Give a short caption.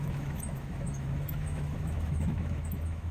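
Jeep Wrangler's engine running steadily as it drives over a rough dirt track, its pitch rising and falling several times with the revs. Light rattles and knocks from the bumpy ride come through over the engine.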